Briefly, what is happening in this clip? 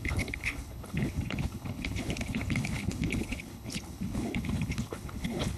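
Cane Corso puppy gnawing on a toy hammer: irregular teeth scraping and clicking with wet mouth sounds, going on and off throughout.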